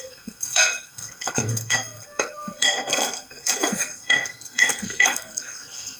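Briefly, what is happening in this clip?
Plastic spatula scraping and tapping against earthenware dishes as shredded chicken is pushed off a clay bowl into a pot of thick haleem.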